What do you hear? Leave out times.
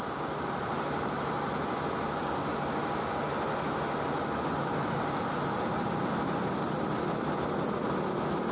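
KAI CC206 diesel-electric locomotive hauling a passenger train, its engine running steadily as it approaches and growing gradually louder.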